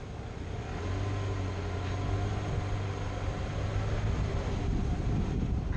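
A car driving slowly, its engine humming and its tyres rolling on pavement. The hum grows louder about a second in, as the car pulls away.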